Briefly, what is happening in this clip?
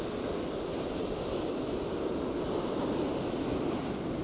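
Ocean surf breaking and washing over the rocks in a steady wash, with wind buffeting the microphone.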